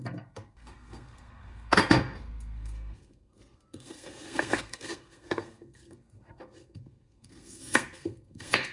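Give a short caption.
Kitchen knife chopping on a wooden cutting board: a long run of separate knocks.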